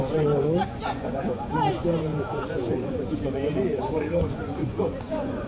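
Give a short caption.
Indistinct voices of players and spectators calling out during an outdoor football match.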